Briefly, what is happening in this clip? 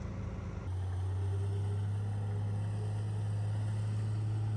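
Heavy construction machine's diesel engine running steadily with a deep drone.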